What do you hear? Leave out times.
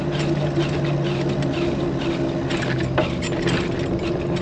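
An engine running steadily at an even pitch.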